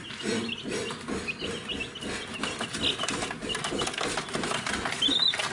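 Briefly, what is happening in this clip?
A brood of young chicks peeping: short high cheeps scattered throughout.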